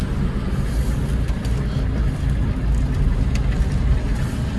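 Engine and road noise of a car being driven, heard from inside the cab: a steady low rumble.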